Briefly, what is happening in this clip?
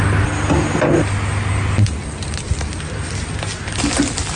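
A knife scraping under a scallop in its shell.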